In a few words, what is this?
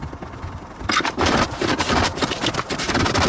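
spanner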